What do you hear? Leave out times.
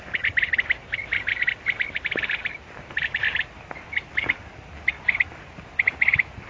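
Common quail calling over and over in quick groups of short, high chirps. A few sharp knocks sound among them.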